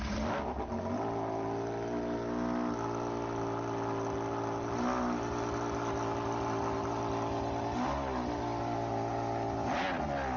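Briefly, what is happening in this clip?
A 1981 Honda CBX1000's inline-six, breathing through Keihin FCR carburettors and a full titanium AJKO exhaust, running just after a cold start.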